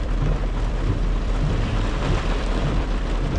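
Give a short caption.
Heavy rain on a car's windshield and roof, heard from inside the cabin. It is a steady, even hiss over a constant low rumble.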